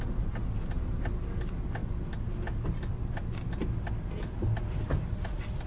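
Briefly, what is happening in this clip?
Pickup truck rolling slowly, heard from inside the cab: a steady low road and engine rumble with scattered light clicks and ticks.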